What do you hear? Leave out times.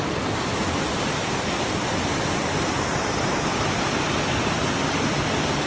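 Rushing water of a creek tumbling over boulders in white-water rapids.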